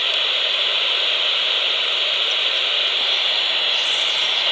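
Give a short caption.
Magenta Bat5 heterodyne bat detector output: a steady loud hiss broken by bursts of rapid clicks.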